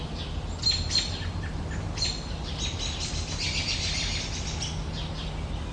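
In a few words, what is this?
birds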